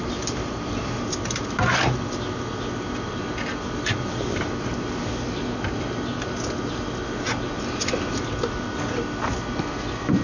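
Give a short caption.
Scattered scrapes and taps of a notched spreader working thickened epoxy filler into a fiberglass boat hull.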